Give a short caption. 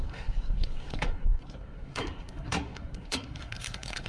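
Dungeness crabs being cleaned by hand: the shells snap, crack and crunch as they are pulled apart, making many sharp clicks.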